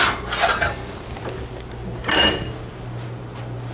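Metal roasting pan sliding out over the oven rack with a scrape, then a single sharp metallic clank with a short ring a little over two seconds in as the pan is handled and set down.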